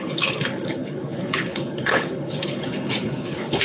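Several light clicks and taps of kitchen utensils as chicken pieces are handled and buttered, the clearest about two seconds in and near the end.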